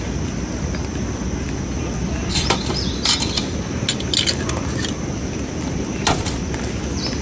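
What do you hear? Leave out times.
Scattered small clinks and knocks as a glass bottle and a small cup are handled and set down on a folding metal camp table.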